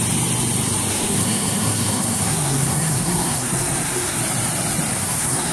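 Steady rushing of river water spilling over a small weir, a constant noise with a thin high hiss above it.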